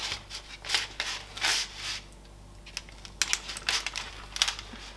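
A sharp click at the very start, then a knife cutting into a cream cake in a run of short scraping, crackling strokes as the blade saws through it and scrapes on the plastic cake tray.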